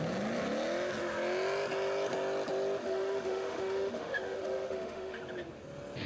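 Chevrolet Camaro doing a burnout: the engine revs up quickly over the first second or so and is held at high revs while the spinning rear tyres squeal.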